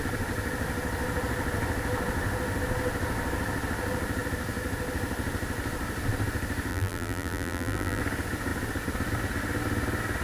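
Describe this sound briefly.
Honda XR250 dirt bike's air-cooled single-cylinder four-stroke engine running as it rides over rough grassy ground.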